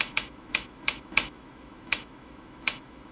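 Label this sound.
clicks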